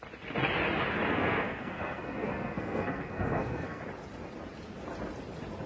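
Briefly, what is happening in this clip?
A cat rubbing against the phone, its fur brushing over the microphone.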